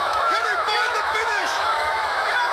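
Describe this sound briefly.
Arena crowd shouting and cheering, many voices at once in a steady din.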